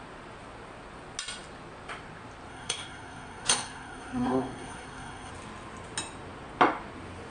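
Spoons clinking against glass serving bowls and a glass plate, several separate sharp clinks with the loudest near the end. A short low-pitched sound comes about halfway through.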